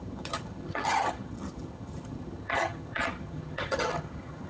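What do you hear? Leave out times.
Kitchen knife chopping and scraping lime zest and garlic paste on a plastic cutting board. The blade knocks on the board at irregular intervals, singly or two or three at a time, with short scraping strokes between.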